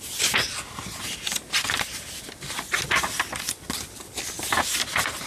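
Pages of a paper journal being turned and handled: a run of short paper rustles and rubs, with a sharp snap of a page about half a second in.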